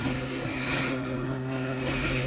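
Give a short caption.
Wood lathe spinning a spalted maple spindle blank while a turning tool smooths it, giving a steady motor hum under a scraping, hissing cut.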